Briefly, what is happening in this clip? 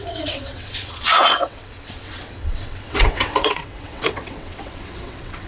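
About seven quick clicks.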